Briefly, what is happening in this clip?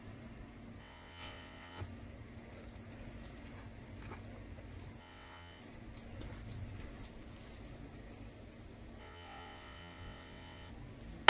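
Hands working flour into mashed potato in a glass bowl: faint mixing sounds over a steady low hum. There are a few sharp knocks against the bowl.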